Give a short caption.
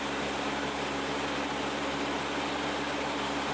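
High-power air compressor's engine running under load, with a steady rush of compressed air blasting water up out of a borewell during bore cleaning.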